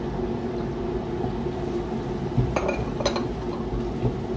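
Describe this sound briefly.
Steady, a-bit-noisy sound of water heating toward the boil, with chopped onion and garlic sizzling gently in a nonstick frying pan.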